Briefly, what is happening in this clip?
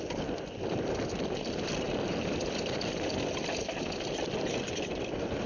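Mountain bike rolling fast down a dirt trail: tyres grinding over dirt and the bike rattling over bumps as a steady rough rush.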